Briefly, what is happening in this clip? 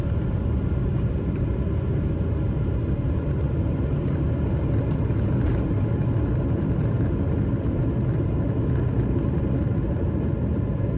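Inside the cabin of a Boeing 777-300ER, its GE90 engines running at takeoff thrust through the takeoff roll, liftoff and initial climb.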